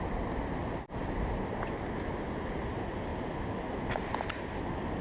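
Steady rush of river water pouring over the Fairmount Dam on the Schuylkill River, with a few short clicks about four seconds in.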